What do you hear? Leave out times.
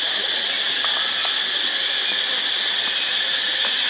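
Steady, high-pitched chorus of insects droning without a break in the forest.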